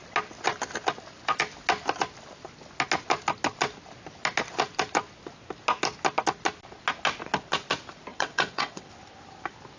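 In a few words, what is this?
water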